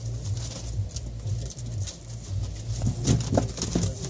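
Lancashire Heeler puppies scuffling with a cardboard box: light scrabbling and rustling on cardboard and newspaper as a puppy tugs a toy through a hole. In the last couple of seconds come a run of sharper knocks and a few brief squeaks.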